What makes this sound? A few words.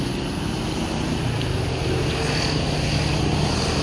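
vehicle engine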